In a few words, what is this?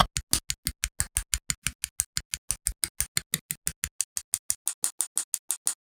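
sprue nippers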